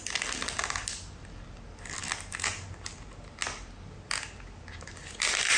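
Wrapper of a solid shampoo bar crinkling and clicking as it is handled and turned over in the hands, in scattered short crackles.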